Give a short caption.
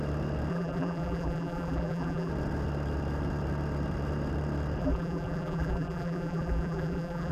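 Suzuki DL650 V-Strom's V-twin engine running at steady revs while cruising, its even drone mixed with road and wind noise.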